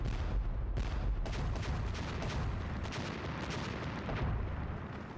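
Artillery barrage: field guns firing and shells bursting one after another in a dense, continuous run of booms and rumble that starts suddenly and eases off near the end.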